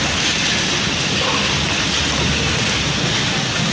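Automatic taping machine running a wrapping cycle on a USB charger shell, under a steady hiss of workshop noise.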